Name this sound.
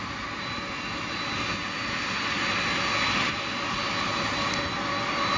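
jet engine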